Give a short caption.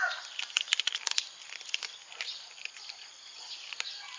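Kittens crunching dry cat kibble: a continuous patter of small crisp crunches and clicks.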